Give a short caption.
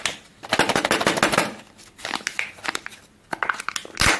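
Plastic foil wrappers of Kinder Joy eggs crinkling and tearing as they are handled and peeled open, in irregular bursts, with a few sharp clicks between them.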